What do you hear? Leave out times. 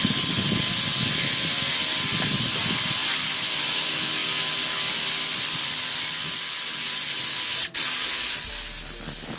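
Cazar CZ-21VD brushless cordless drill boring a 10 mm hole through 3 mm steel bar, the bit grinding steadily into the metal. The sound is sped up, with a rapid ratchet-like chatter.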